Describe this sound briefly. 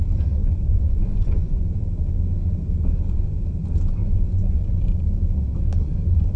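Steady low rumble of a moving passenger train, with faint scattered clicks.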